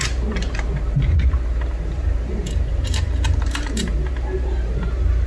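Scattered light clicks and taps of a screwdriver driving a small screw into a laptop SSD's mounting bracket, with a sharper click just under half a second in, over a steady low hum.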